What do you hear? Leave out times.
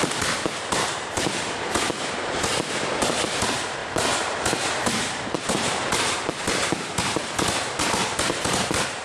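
Ground-level firework crackling continuously.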